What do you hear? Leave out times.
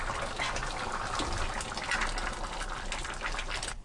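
Pan of lentil soup bubbling on a gas hob.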